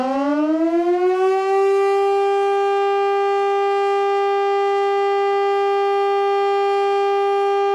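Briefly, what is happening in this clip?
Federal Signal STL-10 outdoor warning siren finishing its wind-up.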